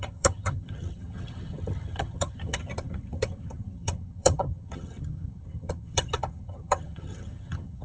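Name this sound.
hand tool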